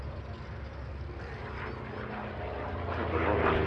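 Corsair fighter's Pratt & Whitney R-2800 radial engine running in display flight, a steady propeller-driven note that grows louder near the end as the aircraft comes closer.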